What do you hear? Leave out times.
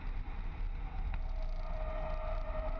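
Corvette Z06's V8 revving up and down hard through a drift run, heard from inside the cabin.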